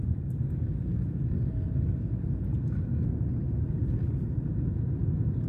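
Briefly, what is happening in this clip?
Steady low rumble of a moving car's road and engine noise, heard from inside the cabin.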